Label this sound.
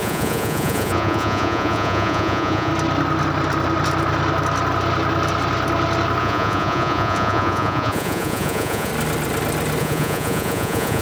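motor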